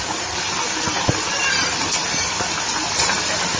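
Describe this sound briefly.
Vegetable pakoda batter deep-frying in hot oil in a kadai as pieces are dropped in one by one: a steady sizzle with scattered sharp crackles.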